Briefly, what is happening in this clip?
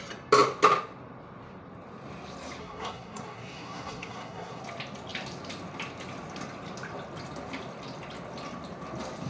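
A ladle being washed under a running tap.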